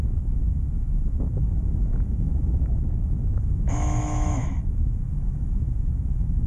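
Vehicle driving slowly along a paved road: a steady low rumble of engine and road noise. A little past halfway comes a brief, steady buzzy tone lasting about a second.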